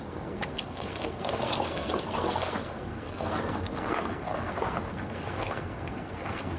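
River water splashing and sloshing around legs wading through the shallows, in uneven bursts with a few sharp clicks, growing quieter near the end.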